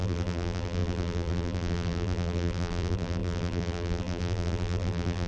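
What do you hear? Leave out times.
Suzuki motorcycle engine droning steadily at cruising speed, under heavy wind noise rushing over the camera microphone.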